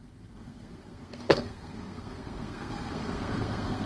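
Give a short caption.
A single sharp click.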